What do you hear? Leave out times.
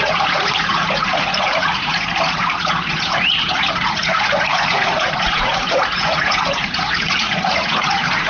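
Water trickling steadily as a pool drains into a culvert that has been cleared of a beaver blockage.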